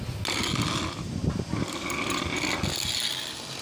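Steel driveshaft with a universal joint being handled and flexed, its metal parts clicking and rattling, with a sharp click about half a second in.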